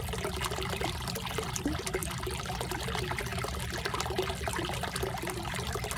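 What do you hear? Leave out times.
Water bubbling and trickling steadily at a submerged pond pump's fountain outlet, where it breaks the surface.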